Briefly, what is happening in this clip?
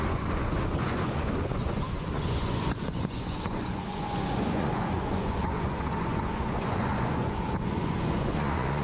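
Go-kart engine heard from on board during a race: a loud, steady rush of noise with an engine tone that rises and falls again and again as the kart accelerates and slows, with a few brief dips.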